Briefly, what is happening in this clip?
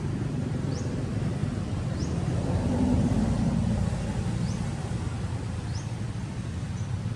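Outdoor background: a steady low rumble, like distant traffic.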